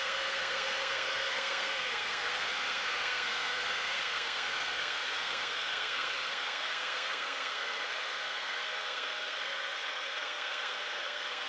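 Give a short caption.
Cabin noise of a Boeing 737 heard from a window seat over the wing during descent: the steady rush of airflow and the turbofan engines' whine.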